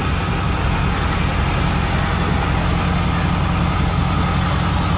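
Steady engine and road noise of a slowly moving vehicle, heard from inside its cab: an even low hum with no change in pace.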